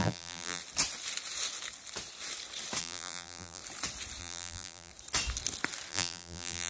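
Footsteps crunching and crackling through dry leaf litter and brushing through undergrowth, in an uneven walking rhythm.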